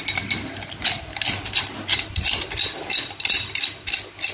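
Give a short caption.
MCC 300 mm pipe wrench handled and adjusted by hand: its hook jaw and adjusting nut give a quick, irregular run of metal clicks and rattles.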